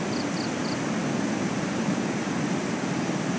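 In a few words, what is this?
ambient noise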